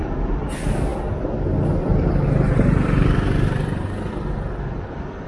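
A motor scooter passes close by, its engine sound swelling to a peak about two and a half seconds in and then fading, over a steady low street-traffic hum. A short hiss sounds about half a second in.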